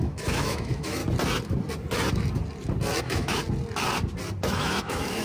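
Ford Mustangs' exhausts banging and crackling in rapid, irregular pops as they spit flames, over the low rumble of the engines.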